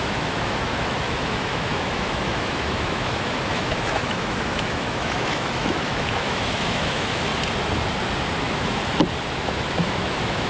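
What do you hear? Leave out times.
Steady rushing of water pouring over a dam spillway, an even noise that does not change.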